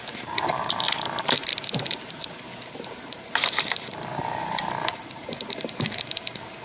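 Small plastic wire connectors and their leads being handled against a circuit board: light clicks and rattles, in short scattered clusters.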